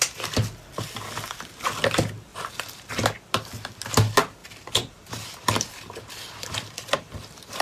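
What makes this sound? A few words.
slime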